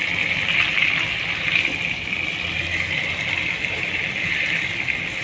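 Marinated chicken legs sizzling in hot oil in a steel kadai: a steady, even hiss. There are a few light scrapes and taps as a spatula and spoon turn the pieces.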